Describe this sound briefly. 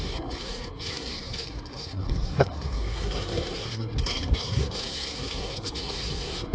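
Sandpaper rubbed by hand along the wooden stock of a Riffe Euro speargun: a steady scratchy rasp of repeated strokes with brief pauses between them, over a low rumble.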